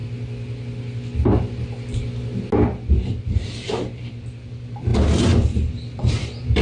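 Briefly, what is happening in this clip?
Kitchen knife knocking down through tofu and Korean zucchini onto a plastic cutting board: a string of sharp, irregular chopping knocks.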